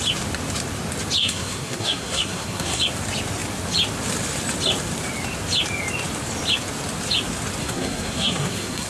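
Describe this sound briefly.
Chicks peeping.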